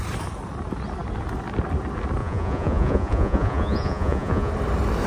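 Wind rushing and buffeting over the microphone of a moving scooter, with road and vehicle noise underneath; the gusts grow louder toward the end.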